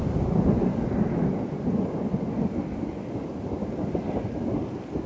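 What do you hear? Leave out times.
Rolling thunder: a long, deep rumble that slowly dies away.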